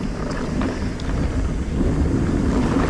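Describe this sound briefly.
Specialized S-Works Enduro mountain bike descending a dirt trail: tyres rolling over dirt and rocks, the bike rattling and clattering over bumps, with wind on the camera microphone throughout.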